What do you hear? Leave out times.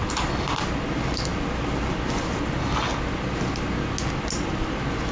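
Plastic LEGO bricks clicking as pieces are picked up and pressed onto a small model car: a handful of sharp, scattered clicks.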